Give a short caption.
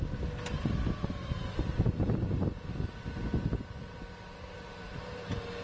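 A 2009 Dodge Ram 5500's Cummins 6.7-litre turbo diesel running with the PTO driving the hydraulic pump of the Altec boom while the boom is lowered and stowed. A steady whine rises and dips in pitch several times as the controls are worked, over a rough, gusty low rumble.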